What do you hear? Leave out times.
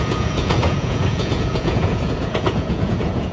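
Rapid Marine Liner electric multiple unit (JR 5000 series and 223-5000 series cars) passing at speed, its wheels clicking over the rail joints. The sound builds as the train nears, is loudest while the cars go by close.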